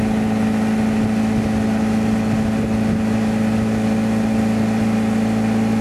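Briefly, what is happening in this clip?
Motorboat engine running steadily at towing speed, a constant drone, with the rush of water from the boat's wake.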